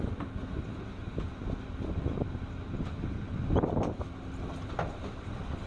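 Fishing boat's engine running steadily under heavy wind buffeting on the microphone, with a few sharp knocks, the loudest nearly four seconds in.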